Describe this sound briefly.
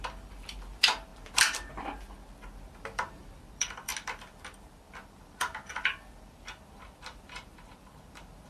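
Hand wrenches and loose metal parts clicking and clinking against a BMW engine's timing chain and camshaft sprocket as the sprocket bolts are worked loose.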